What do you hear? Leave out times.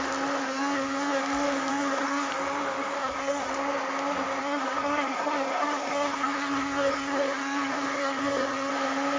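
Countertop blender running steadily, its jug full of a liquid mix of melon, green tea and lemon with ice: a constant motor hum that holds one pitch without changing.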